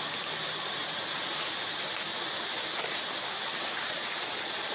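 Steady outdoor hiss with a thin, high, unbroken whine, broken by a few faint clicks, the sharpest about two seconds in.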